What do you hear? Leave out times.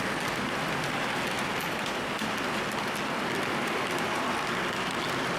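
Metal wheels of an HO-scale model freight train rolling along the track: a steady rattling hiss with scattered small clicks.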